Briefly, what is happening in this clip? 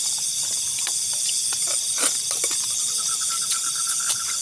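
Night insect chorus, a dense steady high-pitched buzzing of crickets.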